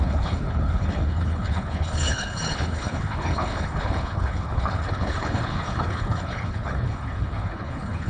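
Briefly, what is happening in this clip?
A tram rolls past with a loud, steady rumble from its wheels. High-pitched wheel squeal comes and goes several times as the wheels run through the curved depot track.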